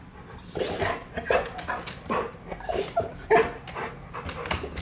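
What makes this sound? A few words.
dog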